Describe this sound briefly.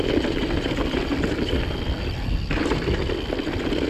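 Mountain bike rolling fast down dry, rocky singletrack: a steady rush of tyre noise on dirt and loose stones, with small knocks and rattles from the bike and wind on the microphone.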